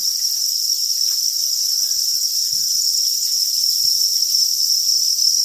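A dense chorus of farmed crickets chirping without a break, heard as one steady high-pitched ring.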